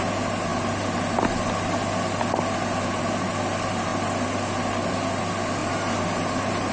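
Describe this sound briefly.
Steady background hum and hiss.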